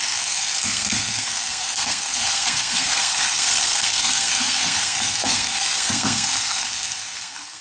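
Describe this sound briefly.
Chopped tomato and onion sizzling in oil in a non-stick kadai, just after the tomato goes in to sauté, while a wooden spatula stirs and scrapes through them with a few light knocks against the pan.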